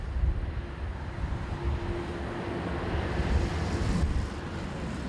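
Four jet engines of a Boeing 747-400 freighter at takeoff thrust as it lifts off and climbs: a steady rumble that grows brighter around the middle, with a faint steady hum. Gusty wind buffets the microphone throughout.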